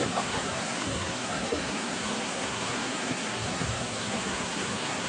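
Steady hiss of water flowing along a small irrigation ditch, with no distinct events.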